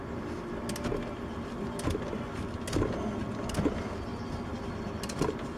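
Socket wrench ratcheting on valve cover bolts, in short runs of clicks a second or so apart, as the bolts are turned down snug.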